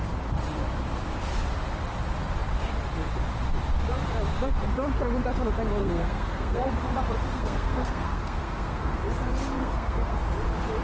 Calle Einstein, Madrid, España - Parking
It was recorded at the university parking. We can hear at the beginning how someone closes the door of a car, the sound of traffic present throughout the recording and also other sounds like voices of people talking and the sound of stepping on the leaves since it was recorded on autumn and there were lots of fallen leaves.
Recorded with a Zoom H4n.
Madrid, Spain, 6 December 2018